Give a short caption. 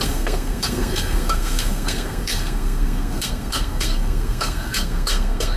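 Stir-frying in a wok: a metal spatula scrapes and clinks against the pan in quick, irregular strokes while the food sizzles, over a steady low rumble.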